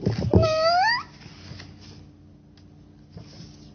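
A child's voice saying a drawn-out, high, rising "No," in a squeaky puppet voice, followed by quiet room tone.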